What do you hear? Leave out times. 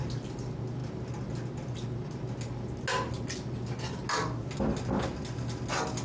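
Metal spoon stirring a watery chili and ground-beef sauce in a stainless steel pot.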